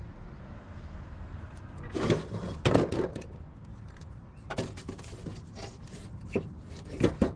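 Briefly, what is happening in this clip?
A wooden block knocking and scraping against the rusty steel deck and blade of a push mower as it is wedged in to hold the blade, with scattered taps and clinks of metal.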